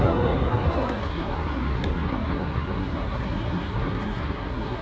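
Jet airliner's engine noise, a loud steady rumble that slowly fades.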